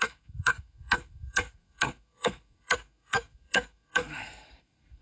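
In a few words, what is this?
tool strikes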